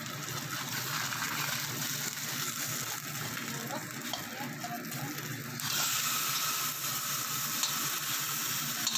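A fish steak frying in oil in a stainless steel wok with a steady sizzle. About six seconds in, the sizzle turns hissier and a little louder as the browned side of the fish comes up.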